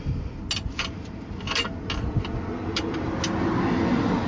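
About six sharp metallic clicks and clinks of a ring spanner working the gearbox mounting bolt tight, spread over the first three and a half seconds. Under them a vehicle's rushing noise swells and peaks about four seconds in, then eases off.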